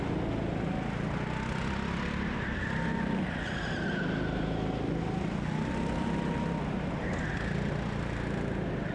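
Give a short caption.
13-horsepower Rimo rental kart driven at racing pace. The engine revs rise and fall again and again between corners and straights, with the tyres squealing at times through the turns.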